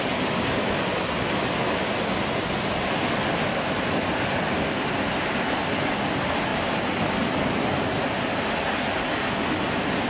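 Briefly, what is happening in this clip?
Loud, steady rushing noise of a drilling rig well blowout: gas and well fluid jetting out of the well and burning up through the derrick.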